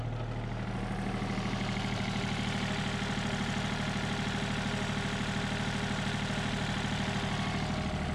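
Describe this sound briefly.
Yanmar mini-excavator's diesel engine starting.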